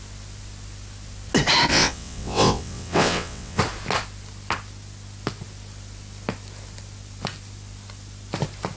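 Heavy gasping breaths from an exhausted person, strongest about one to one and a half seconds in, followed by a string of faint, irregular sharp ticks over a low hum.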